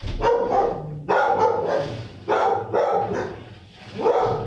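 Dog barking loudly in four bursts, each about a second or so apart.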